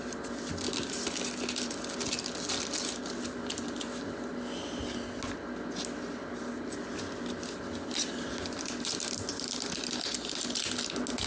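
Trading cards slid and flicked against each other in the hands, then a foil card-pack wrapper torn open and crinkled, the crackling getting denser and louder near the end.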